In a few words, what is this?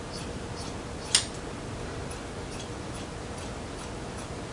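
scissors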